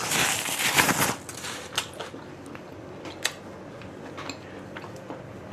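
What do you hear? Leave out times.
Close-up eating sounds.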